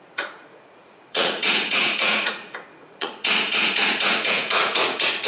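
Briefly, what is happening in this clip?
Hammer striking a steel drift held against a stuck bolt in a car's rear brake assembly to drive it out.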